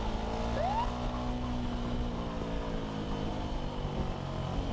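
Motorcycle engines running while riding along, heard from the rider's seat, with a short rising engine note about a second in.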